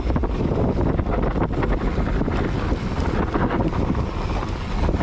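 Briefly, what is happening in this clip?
Wind rushing over the action camera's microphone while riding a mountain bike fast down dirt singletrack. Under it run the rumble of the knobby tyres on the trail and frequent rattling clicks and knocks from the bike over bumps.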